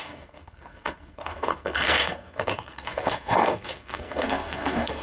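Cardboard shipping box opened at its end flap and a tripod in a plastic bag slid out: irregular rustling, scraping and light knocks of cardboard and plastic.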